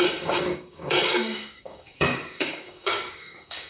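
Metal utensil clinking and scraping against a metal mixing bowl while stirring cake batter: about seven sharp, irregular knocks.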